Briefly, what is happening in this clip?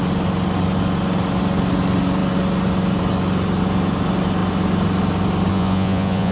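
Cessna 150's four-cylinder Continental O-200 engine and propeller droning steadily in cruise, heard from inside the cabin.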